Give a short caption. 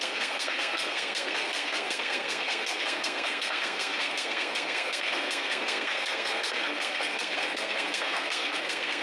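Steam locomotive 1369 hauling its train at speed, heard from just behind the engine: a fast, even beat mixed with the noise of wheels running on the rails.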